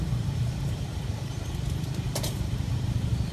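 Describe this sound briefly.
A steady low rumble of outdoor background noise.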